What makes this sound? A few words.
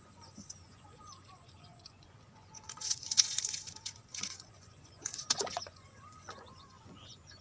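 water splash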